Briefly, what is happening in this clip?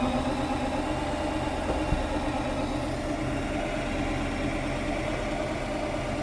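Cordless drill driving a glass-removal wire winder, running steadily as it reels in the cutting wire through the back-glass urethane.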